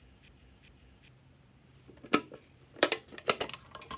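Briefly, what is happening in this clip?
Small plastic containers being handled and opened, and toppings such as beads, sprinkles and glitter shaken from plastic cups onto slime in a glass dish. There are several spells of crinkly rustling broken by clusters of sharp clicks and taps.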